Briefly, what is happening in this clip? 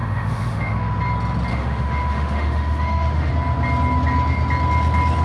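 Trinity Railway Express diesel-hauled commuter train moving through the station.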